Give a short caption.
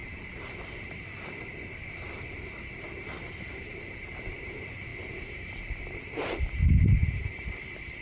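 Steady chorus of crickets trilling without a break. A few low thumps stand out.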